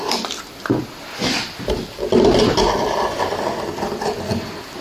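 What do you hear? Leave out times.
Hand-forged swan neck gouge pushed by hand through a wooden board, scooping out shavings with a rough scraping cut. There are two long cuts.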